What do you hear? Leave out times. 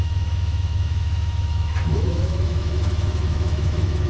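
ED45 electric locomotives standing in the yard: a steady low rumble with thin, steady high electrical tones and a few faint clanks.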